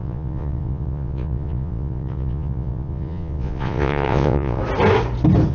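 A steady low hum. From about four seconds in, a large plastic trash can clatters and scrapes as it is lifted and handled, with a loud hollow thump near the end.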